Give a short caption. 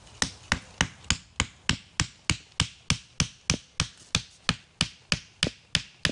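Wooden tent peg being hammered into the ground.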